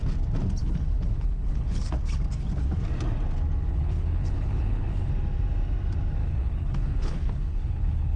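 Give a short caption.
Inside the cabin of a classic Lada Zhiguli, its inline-four engine running hard on a rough snowy track.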